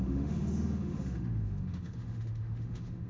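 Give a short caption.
Blue Bird Wanderlodge's Detroit Diesel 8V92TA, a two-stroke turbocharged V8 diesel, running under way, heard inside the bus cab.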